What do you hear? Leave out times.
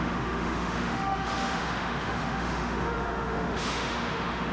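Ice hockey game sounds: skates scraping across the ice.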